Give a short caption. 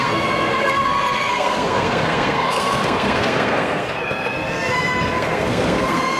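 Ninepin bowling: balls thudding onto and rolling down the lanes, and pins clattering over and swinging on their pinsetter strings. Long held shouts from spectators ring out over it.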